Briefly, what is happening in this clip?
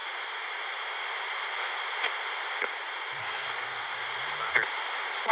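Sony pocket AM radio used as a spirit box, its tuning swept across the AM band.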